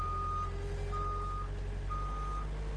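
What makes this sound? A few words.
skid steer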